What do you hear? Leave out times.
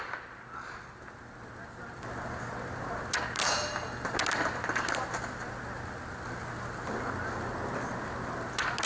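Skateboard wheels rolling on concrete, broken by sharp clacks as the board is popped and lands on the metal flat bar and the ground.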